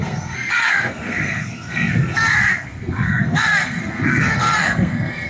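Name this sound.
crow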